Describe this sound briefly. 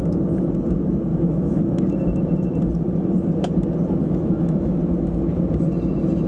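Steady cabin rumble of an Airbus A319 taxiing, the engines and airflow making a constant low drone.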